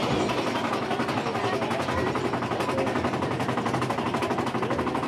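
Mine-train roller coaster climbing a chain lift hill: a rapid, even clatter from the lift chain and anti-rollback ratchet under the train.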